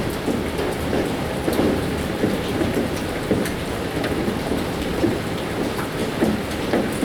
介達國小, 金峰鄉正興村 - Rain
Rain
Zoom H2n MS+XY
Taitung County, 東64鄉道, 28 March 2018, ~19:00